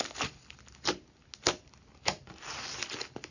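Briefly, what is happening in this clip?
Hands kneading, squeezing and stretching a large mass of glossy slime, giving irregular sticky clicks and pops that come in crackling bursts as the slime is pressed and pulled apart.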